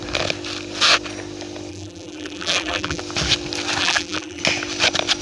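Short rustling and scraping handling noises, several scattered scrapes that grow louder near the end, over a steady low hum.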